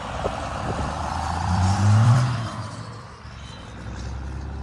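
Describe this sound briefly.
Diesel engine of a lowered vintage pickup accelerating past.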